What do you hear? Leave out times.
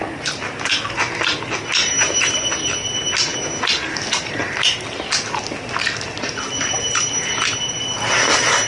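Close-up mouth sounds of someone eating rice and mutton curry by hand.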